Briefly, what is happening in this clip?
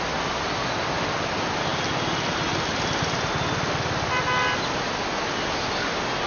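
River in spate, a steady rush of fast, churning floodwater.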